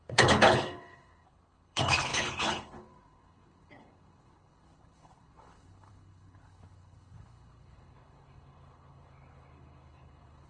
Ruppichteroth, glass recycling container
recorded july 1st, 2008.
project: "hasenbrot - a private sound diary"
Ruppichteroth, Germany